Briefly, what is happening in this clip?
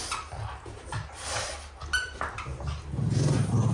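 Two French bulldogs playing tug with a chew toy, making a run of short snuffling grunts.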